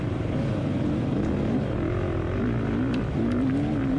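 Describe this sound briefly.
Enduro motorcycle engine revving up and down as the bike is ridden, its pitch rising and falling continually over a steady rushing noise.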